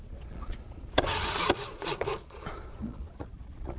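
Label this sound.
fishing reel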